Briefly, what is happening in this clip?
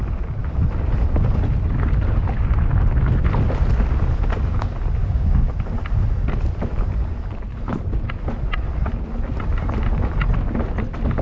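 Mountain bike ridden over a rough trail: wind rumbling on the microphone over a constant clatter and ticking of tyres and bike on the ground.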